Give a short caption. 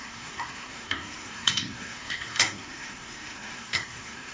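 Cooking oil heating in a stainless steel pan on medium heat.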